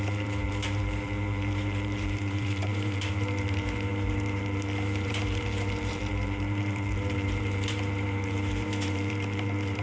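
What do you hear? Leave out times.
Continuous band sealer running as it seals plastic bags: a steady motor hum.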